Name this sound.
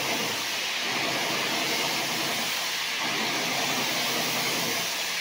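paint sprayer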